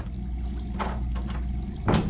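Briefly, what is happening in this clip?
Shower water running with a steady hiss, broken by several sharp, loud bangs.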